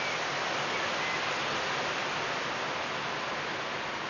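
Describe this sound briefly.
Leaves of a tree rustling steadily in the wind, a continuous soft hiss.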